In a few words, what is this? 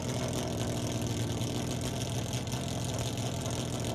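car exhaust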